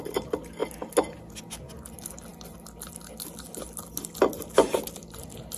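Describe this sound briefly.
A small dog licking a plate clean, its tongue lapping with wet lip-smacking sounds in irregular bursts.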